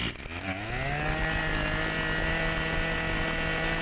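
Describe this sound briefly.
Maruyama 26cc two-stroke brush cutter engine idling.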